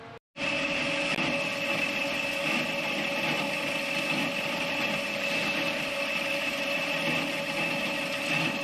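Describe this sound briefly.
Haas TL-2 CNC lathe spindle running with the workpiece spinning as the lathe bores out a welded-in repair ring in a hydraulic swivel housing: a steady machine whine with cutting noise.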